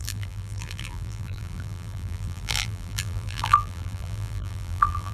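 Newborn red wolf pups in a burlap sack: soft rustling and handling clicks over a low rumble, with two short high squeaks from the pups, about three and a half seconds in and again near the end.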